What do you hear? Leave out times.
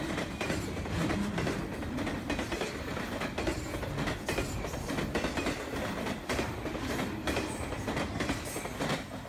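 Freight train of autorack and double-stack container cars rolling past close by: a steady rumble of steel wheels on rail with rapid, continuous clacking.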